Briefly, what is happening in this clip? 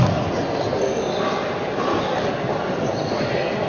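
Busy indoor sports hall: a steady murmur of distant voices with scattered sharp pops of pickleball paddles striking balls on neighbouring courts.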